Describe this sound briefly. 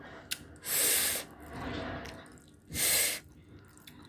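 A person slurping instant ramen noodles.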